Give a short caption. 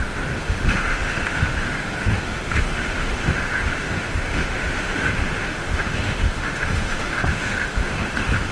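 Stand-up paddleboard on the sea, heard from a chest-mounted camera: a steady hiss of water and air, with irregular small splashes and knocks from paddling and the board moving on the water.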